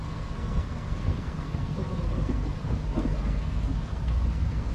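Steady city street ambience: a low rumble of traffic with an even hiss, and faint snatches of passers-by talking.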